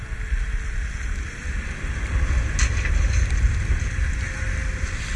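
A boat's outboard motor running steadily at trolling speed under wind buffeting the microphone, with water rushing along the hull and a single light tap about two and a half seconds in.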